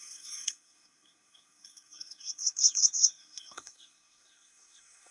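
A small bird singing: a run of short, high, falling chirps, with a quick burst of about five louder high notes around the middle, then a couple of clicks.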